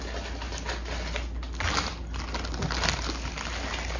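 Plastic instant-noodle wrappers crinkling and dry noodle blocks crackling as they are handled into a glass bowl: irregular small crackles with a few sharper clicks about two and three seconds in, over a low steady hum.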